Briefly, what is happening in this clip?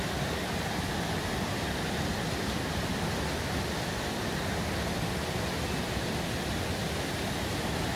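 Water showering and splashing steadily from the sprays and fountains of a children's water-play structure into its pool, an even rushing that does not change.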